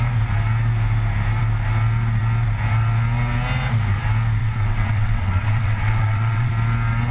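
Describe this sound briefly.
Lynx Rave RE 600 snowmobile's two-stroke engine running.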